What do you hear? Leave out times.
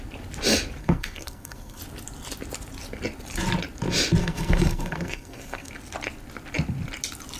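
A person chewing french fries close to the microphone: irregular soft chewing and small crunches, with fingers picking fries off a wooden board.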